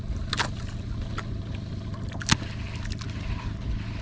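Boat engine running steadily at low revs, with a few sharp clicks and knocks on board, the loudest about two and a half seconds in.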